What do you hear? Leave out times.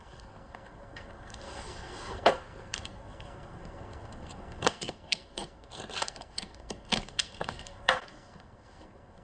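A taped cardboard shipping box being cut open with a utility knife: the blade scrapes and slices through packing tape and cardboard, and pieces of the box are torn and pulled back, in irregular sharp clicks, scrapes and rustles.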